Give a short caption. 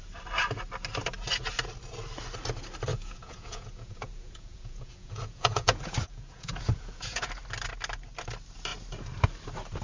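Light plastic clicks and handling noises of hands fitting a dash cam's plastic housing over the rear-view mirror mount, with two sharper snap-like clicks.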